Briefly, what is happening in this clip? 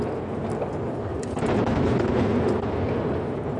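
Distant aerial fireworks bursting, heard as a continuous rumble of blended booms.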